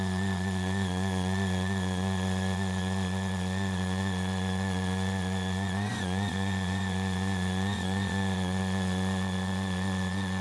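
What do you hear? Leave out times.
Small engine of a CY80 mini power tiller running steadily under load as its rotary tines till and weed soil. Its pitch wavers briefly a few times.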